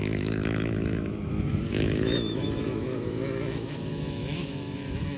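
Small kids' dirt bike engine running as it rides past and away, its pitch rising and falling with the throttle and the sound slowly getting quieter.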